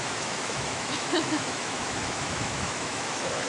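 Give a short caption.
Steady rushing of a fast-flowing mountain beck, even and unbroken.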